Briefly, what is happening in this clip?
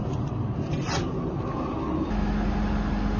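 Engine of construction machinery running steadily.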